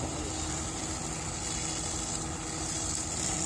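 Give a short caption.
A fire hose spraying water onto a burnt truck cab, a steady hiss, over an engine running steadily underneath.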